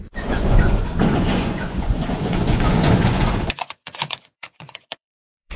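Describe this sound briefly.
Knocks and thuds of gear being handled and set down.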